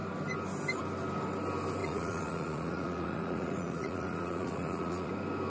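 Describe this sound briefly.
Valtra T160 tractor's six-cylinder diesel engine running steadily under load, heard from inside the cab while pulling a Kühne KRT-6 short disc harrow through the soil.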